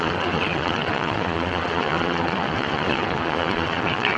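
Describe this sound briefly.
Steady rushing of a shallow river flowing over stones.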